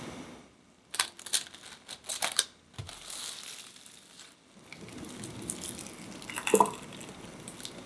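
Plastic cling wrap crackling and crinkling in quick sharp bursts as it is stretched over a glass bowl. About six and a half seconds in comes a short knock as the bowl is set down on a pot.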